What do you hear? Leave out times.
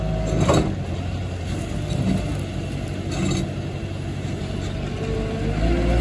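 Caterpillar 277D compact track loader's diesel engine running and working its hydraulics.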